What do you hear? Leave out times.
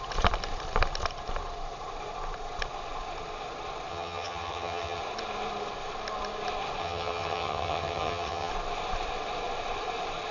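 Motorcycle engine running at a steady riding speed on a rough, potholed road, with several sharp knocks as the bike jolts over the broken surface.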